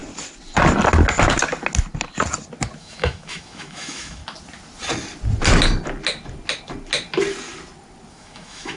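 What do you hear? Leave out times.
Scattered clicks, taps and knocks of a small hand tool and bicycle parts being handled while the front brake of a bicycle is adjusted.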